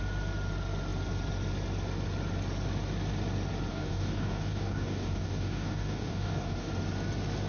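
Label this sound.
car engine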